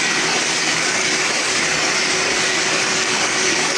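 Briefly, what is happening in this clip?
Heidelberg MOZP offset printing press running: a loud, steady machine noise at an even level, with a faint constant tone underneath.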